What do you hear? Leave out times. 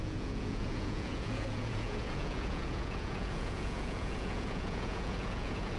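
Steady noise of busy road traffic, trucks, buses and cars around the rider, heard from a moving electric scooter, with a constant low rumble.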